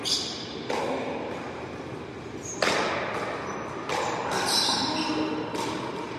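Paddleball rally: a ball smacked by paddles and rebounding off the front wall, four sharp hits one to two seconds apart, the loudest about two and a half seconds in, each echoing in a large hall.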